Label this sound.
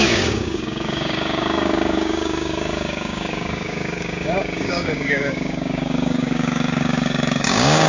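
hedge trimmer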